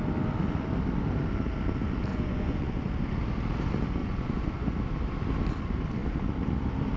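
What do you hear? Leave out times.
BMW R1200GS boxer-twin motorcycle under way: a steady rumble of engine, wind and road noise, the engine pitch rising and falling with the throttle.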